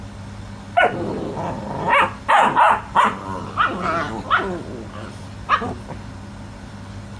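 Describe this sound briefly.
XL American Bully puppies play-fighting, growling and yapping in two spells of noisy calls.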